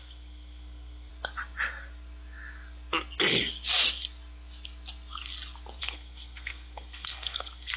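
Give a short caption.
Chewing soft cheesecake, with scattered small wet mouth clicks and lip smacks.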